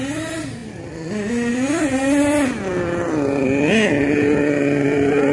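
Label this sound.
RC nitro engine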